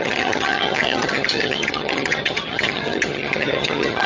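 Crowd of spectators at a kabaddi match shouting and talking all at once, many voices overlapping, with scattered sharp clicks throughout.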